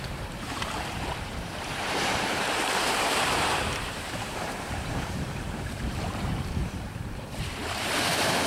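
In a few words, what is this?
waves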